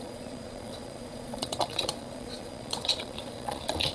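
Computer keyboard keys clicking: a few short presses in small clusters, about one and a half, three and near four seconds in, over a faint steady hiss.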